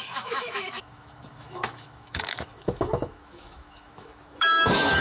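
In the first second a pug grumbles and whines in a talking-like voice. After a few soft knocks, near the end comes a sudden loud crash of shattering glass with clinking and ringing tones: a dog, excited by the doorbell, breaking glass.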